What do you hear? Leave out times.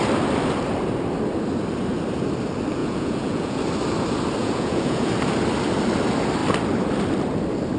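Ocean surf breaking and washing over the shallows in a steady rush, swelling louder a few times as waves come in.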